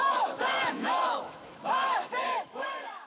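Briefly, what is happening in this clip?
Protesters chanting a slogan in unison.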